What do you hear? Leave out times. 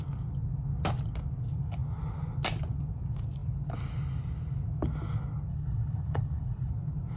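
Hands working a plastic Blu-ray case open, fingernails picking at its top edge: scattered sharp plastic clicks and taps.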